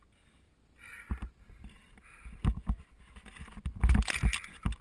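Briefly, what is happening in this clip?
Ice tools striking and biting into a frozen waterfall: irregular sharp thwacks with chips of ice, over a low rumble on the helmet-mounted camera.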